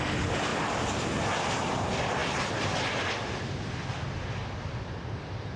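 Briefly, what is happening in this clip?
Boeing 737-700's CFM56-7B turbofan engines on landing approach: a loud, steady jet rumble with a high fan whine that sinks slightly in pitch as the jet passes.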